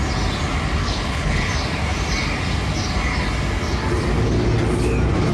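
Outdoor street ambience: a steady low rumble of traffic, with small birds chirping over and over. One louder, harsh bird call comes near the end.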